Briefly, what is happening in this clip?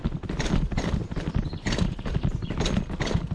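Mountain bike rattling and clattering over a rough, stony trail: a dense run of rapid irregular knocks from the frame, chain and camera mount.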